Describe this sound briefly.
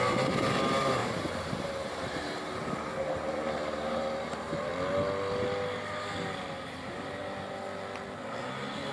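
15 hp Evinrude outboard motor driving a small inflatable boat at speed.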